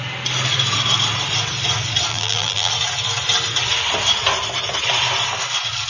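A hard brush scrubbing metal motorcycle exhaust header pipes by hand: fast back-and-forth scratchy rubbing that goes on without a break.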